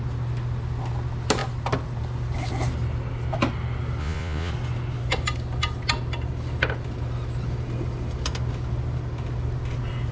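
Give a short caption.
Scattered clicks and knocks of a steel bar and bolt against the engine mount bracket as the engine is pried over to line up the mount's bolt hole, over a steady low hum.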